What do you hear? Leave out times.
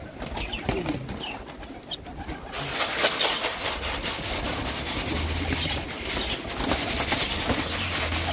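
A flock of white homing pigeons cooing and flapping their wings as they crowd down onto scattered grain, with a busy rustle of wingbeats and small clicks.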